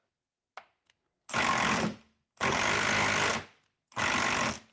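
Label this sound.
impact wrench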